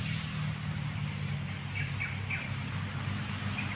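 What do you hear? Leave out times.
Outdoor forest ambience.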